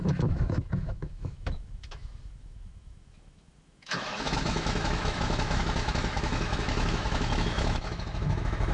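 New Holland TS115A tractor's straight-six mechanical diesel being started after a valve adjustment. The starter cranks for about four seconds, getting quieter, then the engine fires abruptly and runs steadily with a dense clatter.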